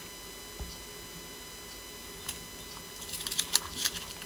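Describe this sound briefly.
Small clear plastic parts bags being handled by hand.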